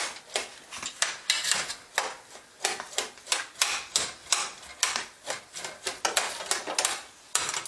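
Metal spoon breaking up clumps of cooked rice in a stainless steel saucepan, knocking and scraping against the pot's sides and bottom in quick repeated strokes, about two to three a second.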